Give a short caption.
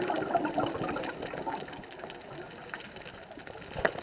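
Scuba regulator exhaust bubbles as a diver breathes out underwater.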